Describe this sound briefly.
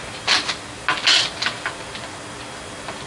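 A handful of faint clicks and short rustles as hands handle small plastic pregnancy tests and a plastic bag.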